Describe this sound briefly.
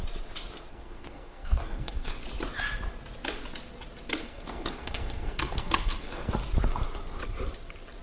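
A small dog's claws clicking and tapping irregularly on hardwood stairs as it walks down them.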